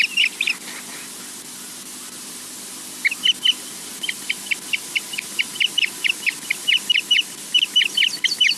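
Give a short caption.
Ospreys calling at the nest.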